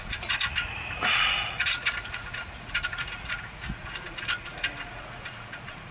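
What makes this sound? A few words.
clutch pressure plate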